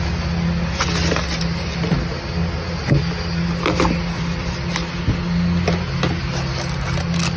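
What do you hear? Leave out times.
A hat and a cardboard gift box being handled: scattered rustles, taps and clicks as the bucket hat is set into the box and the box flaps are folded over.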